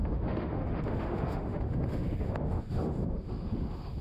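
Heavy wind buffeting the microphone while descending a groomed ski slope at speed, with a shifting hiss and scrape of edges sliding over packed snow.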